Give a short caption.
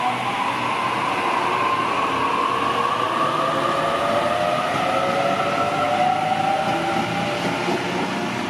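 Double-deck electric suburban train pulling out of a station: a steady low hum with two bursts of hissing.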